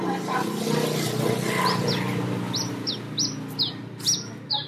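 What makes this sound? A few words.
bird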